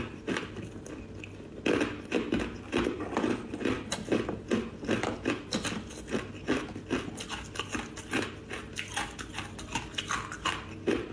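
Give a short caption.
Close-miked crunching of hard ice pieces coated in matcha powder as they are bitten and chewed.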